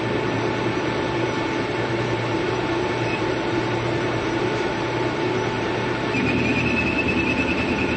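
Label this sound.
lathe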